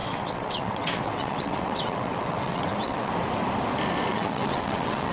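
Small aviary birds giving short high chirps, about one a second, each a quick slurred note that rises and falls, with a few briefer high notes between. A steady low rushing noise runs under them.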